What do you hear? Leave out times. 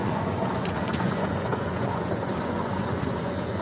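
Steady road noise inside a moving car's cabin: the engine running and the tyres rolling on a gravel road, an even low rumble.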